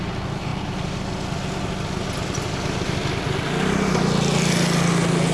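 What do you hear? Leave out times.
An engine running steadily.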